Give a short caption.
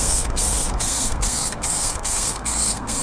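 Aerosol spray can of clear lacquer hissing in rapid short bursts as it is sprayed over gloss-black plastic bumper grilles.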